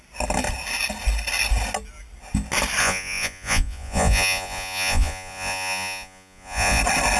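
Radio-controlled rock crawler trucks driven in bursts of throttle over rocks: a small electric motor whining with tyres and chassis scraping and knocking against stone, in about four bursts with several sharp knocks.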